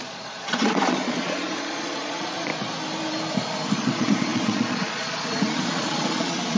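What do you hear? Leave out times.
A eufy robot vacuum running with a steady whirring hum.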